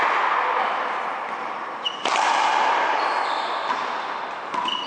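Racquetball being struck and smacking off the wall during a one-wall racquetball rally, a few sharp hits about two seconds apart, with brief high squeaks of sneakers on the court floor, over a steady noisy background in a large hall.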